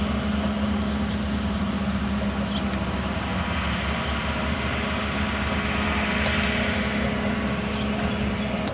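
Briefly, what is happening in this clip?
A steady mechanical hum, like a motor running, holding one pitch and an even level throughout, over outdoor background noise.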